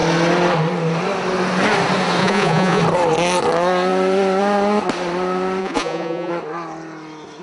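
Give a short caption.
Renault Clio rally car at full throttle, its engine revving hard, the pitch climbing and dropping with each gear change.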